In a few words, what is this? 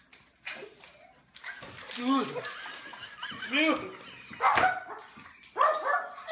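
laughter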